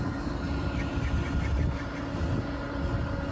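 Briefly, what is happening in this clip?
Outboard motor of a small tow boat running steadily at low speed, a low even drone.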